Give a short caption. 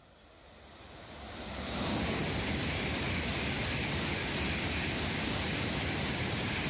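N700 series Shinkansen train passing through a station at speed without stopping.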